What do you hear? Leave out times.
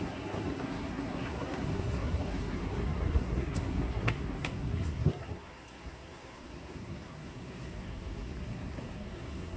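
Wind buffeting the microphone in low, fluctuating rumbles over steady rain noise, around a running outdoor escalator.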